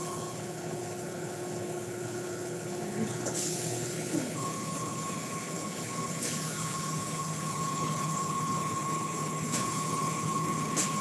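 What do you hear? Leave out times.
Car wash machinery running: a steady motor whine over a constant hiss.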